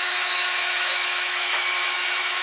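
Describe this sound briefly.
Wood-Mizer LT50 band sawmill cutting an oak log.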